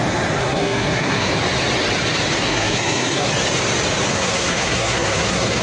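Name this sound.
river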